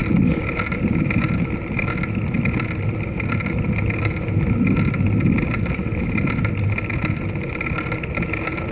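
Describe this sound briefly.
Wind rushing over the microphone of a camera on a moving road bicycle, with tyre noise on tarmac.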